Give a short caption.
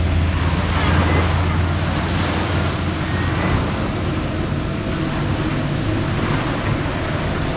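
Seafront street ambience.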